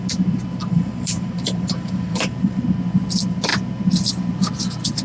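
Trading cards being handled and set down into stacks on a table: faint, scattered clicks and light rustles of card stock, with one sharper tap a little over a second in, over a faint steady low hum.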